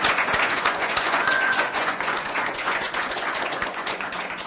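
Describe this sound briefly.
An audience applauding with many hands clapping.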